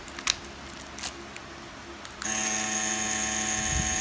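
Cartridge tattoo machine switched on about two and a half seconds in and running with a steady hum, after a couple of light clicks from a needle cartridge being handled at the machine. It is being run to show how stable the cartridge needles are.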